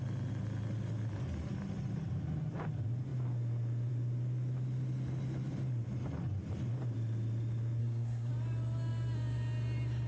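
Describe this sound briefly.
Single-cylinder engine of a Husqvarna Svartpilen 250 motorcycle running steadily under way.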